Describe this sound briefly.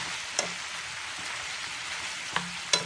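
Ground beef and green bell pepper sizzling as they brown in a frying pan.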